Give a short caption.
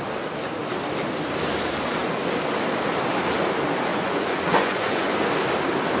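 Steady rush of sea water and wind buffeting the microphone, swelling and easing gently, with no distinct engine tone.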